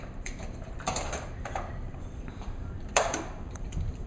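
Plastic toy trucks being handled and set down on a hardwood floor: scattered light clicks and knocks, the sharpest about three seconds in.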